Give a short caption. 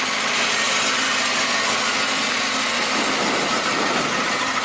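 1966 Volvo 122's B18 four-cylinder engine with twin SU HIF6 carburettors idling steadily while it warms up after a cold start. The SU carbs carry the wrong needles, which is why it doesn't run great.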